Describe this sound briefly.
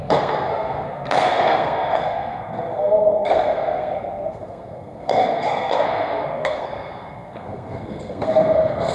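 Pickup ice hockey: skate blades scraping the ice, with about five sharp clacks of sticks, puck and boards spread through, each echoing around the arena.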